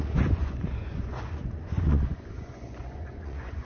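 Wind buffeting the microphone as a low rumble, with two stronger gusts about half a second and one and a half seconds in, then easing.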